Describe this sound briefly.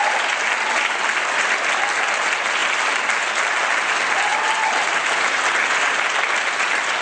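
Audience applauding steadily, with scattered whoops and cheers over the first two-thirds.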